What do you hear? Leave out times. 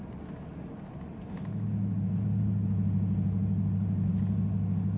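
Pickup truck's engine and exhaust droning steadily while driving, heard from inside the cab.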